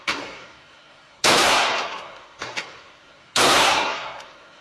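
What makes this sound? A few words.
pistol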